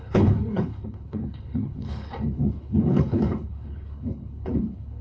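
Knocks and clatter of Yakgear kayak stabilizer parts being handled and fitted together, with a loud knock about half a second in and several smaller knocks after.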